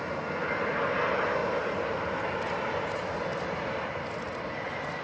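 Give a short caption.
Airbus A320-232 landing, its two IAE V2500 turbofans giving a steady jet rush through the flare and touchdown.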